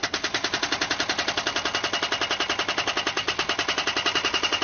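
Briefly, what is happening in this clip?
GPM110 hydraulic hammer on a Bobcat mini excavator breaking thick asphalt: a loud, fast, steady run of blows.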